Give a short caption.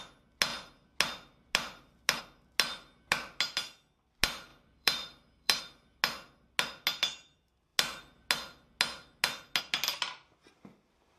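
Blacksmith's hammer forging a red-hot steel bar on an anvil.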